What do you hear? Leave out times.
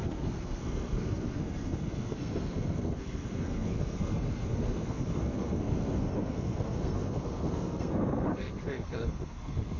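Wind buffeting the microphone of a camera mounted on a moving bicycle, a steady low rumble.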